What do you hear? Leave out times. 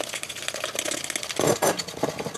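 Metal fork clinking and scraping against a glass mixing bowl while stirring flour, eggs and milk into a thick batter, in irregular clicks with a few louder knocks.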